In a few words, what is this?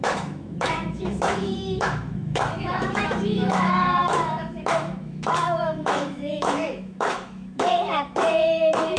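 clapping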